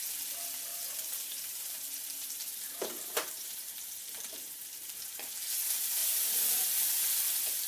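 Chopped onions sizzling in hot oil in a metal kadai, a steady hiss that grows louder for a couple of seconds past the middle while a wooden spatula stirs them. Two sharp clicks a little over two and a half seconds in.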